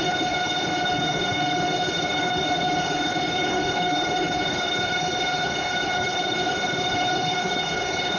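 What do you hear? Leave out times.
Steady in-flight cockpit drone of a Cessna 172 single-engine light aircraft in its climb, with a steady high-pitched whine over it that does not change.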